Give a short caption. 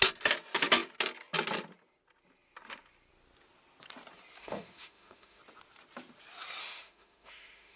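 Irregular clatter of hard objects being handled.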